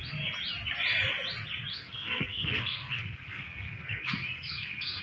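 Small birds chirping: a run of short, high chirps, coming a few a second.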